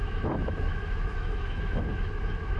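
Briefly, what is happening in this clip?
Steady drone of a boat's engine heard from on board, a constant low rumble with a steady whine above it, while wind buffets the microphone.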